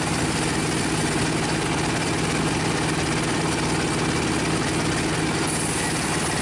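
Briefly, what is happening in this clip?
Band sawmill running as its blade cuts through a rosewood log: a loud, even machine drone with a steady low hum that does not change.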